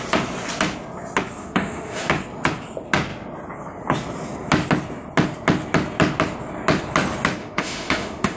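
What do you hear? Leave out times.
Chalk tapping and scraping on a blackboard as equations are written out.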